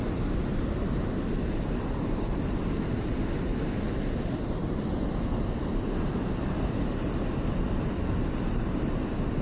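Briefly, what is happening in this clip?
Steady rushing of river water pouring over a low dam and churning through the white water below it, a constant even noise heaviest in the low end.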